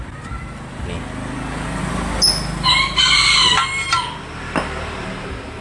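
A rooster crowing once, a little over a second long, starting about three seconds in, over a low rumble that swells in the first half. A few light sharp clicks are heard around it.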